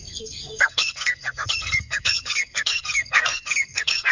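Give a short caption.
Grey francolin calling.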